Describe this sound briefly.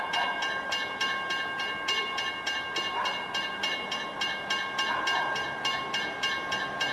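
Railway level-crossing warning bell ringing in rapid, even strokes: the crossing is closed with its barriers down for an approaching train.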